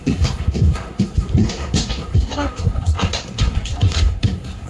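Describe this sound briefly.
German Shepherd panting close by, with irregular clicks and low thumps as it moves about.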